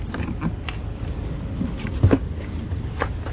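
A person climbing out of a car's driver's seat through the open door: scattered creaks, knocks and handling clicks, the strongest knock about two seconds in, over a low steady rumble.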